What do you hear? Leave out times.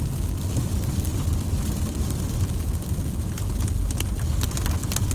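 Rain beating on a car's windshield and body while the car drives through a thunderstorm, over a steady low rumble of wind and road.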